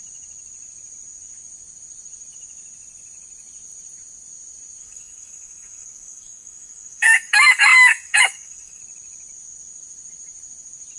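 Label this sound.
rooster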